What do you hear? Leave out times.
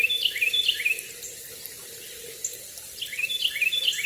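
Shallow stream running over a gravel bed, a steady rush of water.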